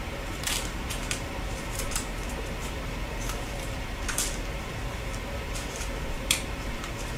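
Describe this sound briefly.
A few short, faint swishes and scrapes of a trading card being slid into and handled in a clear plastic sleeve, over a steady low hum.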